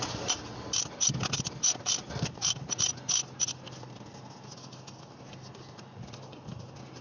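Socket ratchet clicking in quick, uneven runs as a plug on a Suzuki Carry DA16T's manual transmission case is turned; the clicking stops about three and a half seconds in, leaving only a faint low hum.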